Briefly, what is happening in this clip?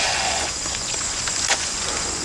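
Baitcasting reel spool whining as line pays out on a cast.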